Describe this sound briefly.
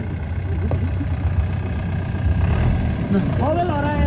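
A Mahindra Bolero pickup's engine pulling up a snowy incline, its low rumble growing steadily louder as it approaches, with people calling out over it.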